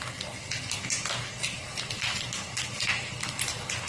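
A small plastic sauce sachet crinkling and crackling as it is squeezed out over a bowl of powders: a run of irregular, sharp little crackles, busiest in the middle.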